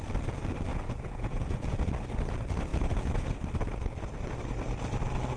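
Motorcycle running at road speed, a steady low drone under noisy rush.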